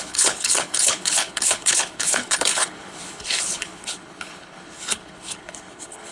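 Tarot cards shuffled by hand: a quick run of snapping riffles for about three seconds, then softer sliding and a few light taps as a card is drawn and laid on the table.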